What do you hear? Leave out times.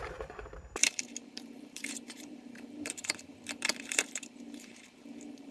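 Unboxing handling sounds: a phone lifted out of its cardboard box tray and clear plastic packaging handled, giving scattered light clicks, taps and short scrapes.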